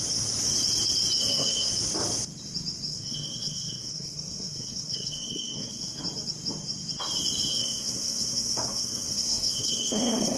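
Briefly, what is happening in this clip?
A steady, high, pulsing chorus of insects trilling, with shorter repeated calls over it, changing abruptly a few times.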